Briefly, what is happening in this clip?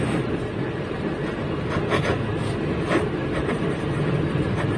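Marker pen writing on a white surface: faint scratches and taps of the tip, word by word, over a steady low background noise.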